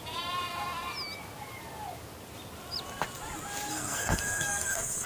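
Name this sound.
goat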